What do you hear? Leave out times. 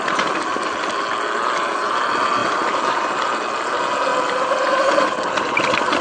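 Sur-Ron X electric dirt bike riding along a dirt trail: a steady electric motor whine that rises and falls with speed, over continuous wind and tyre noise.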